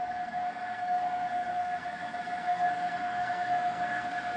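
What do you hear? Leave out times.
ÖBB electric locomotive hauling a passenger train slowly into the station.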